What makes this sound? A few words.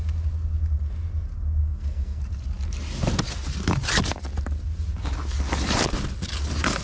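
footsteps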